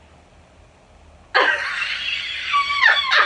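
Hearty laughter. After a second and a half of quiet, a long high-pitched squeal breaks into rapid bursts of laughing, about three a second.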